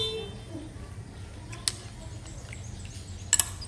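Metal spoon clicking sharply twice against a plate during a meal, once about two seconds in and again near the end, over a low steady hum. A brief high chirp sounds right at the start.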